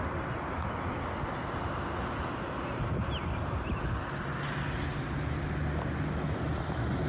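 Outdoor ambience beside a rural road: a steady low rumble of distant traffic, with a vehicle's engine hum coming in about four and a half seconds in and growing slightly louder, and a few faint bird chirps.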